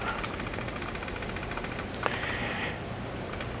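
Computer keyboard clicking in a fast, even run, as photos are stepped through one after another. The clicks stop about three seconds in.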